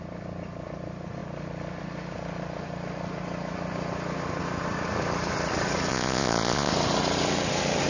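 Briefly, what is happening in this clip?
Pickup truck engine running as the truck drives past.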